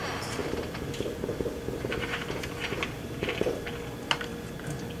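Marker tapping and scratching on a whiteboard in short, quick strokes, with one sharper click near the end, over a faint steady room hum.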